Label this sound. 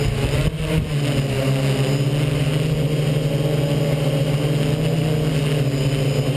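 drone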